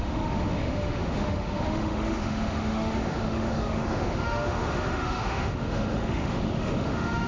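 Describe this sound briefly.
Motorcycle engine heard from the rider's seat while riding, rising in pitch as it accelerates and dropping back several times as the throttle is opened and closed, over a steady low rush.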